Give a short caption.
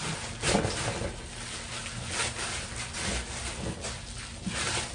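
Gloved hands kneading dough in a stainless steel mixing bowl.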